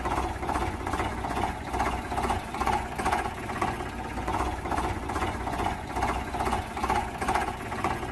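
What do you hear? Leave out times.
Tractor engine sound running with a steady, rhythmic chug, laid over a toy tractor pulling a trolley.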